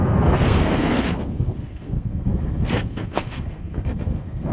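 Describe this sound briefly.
Wind buffeting the microphone during a fast downhill run on snow, with the hiss and scrape of edges on the snow coming in repeated surges as the rider turns.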